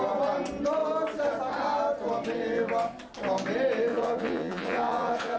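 Several voices singing a Hindu devotional hymn, with scattered hand claps.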